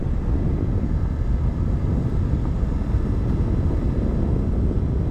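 Suzuki V-Strom 800 DE motorcycle under way: a steady low rumble of parallel-twin engine, wind and road noise, holding level without a rise or fall.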